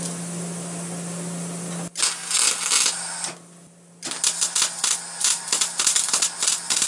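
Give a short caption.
Wire-feed welder tack-welding steel: a steady hum.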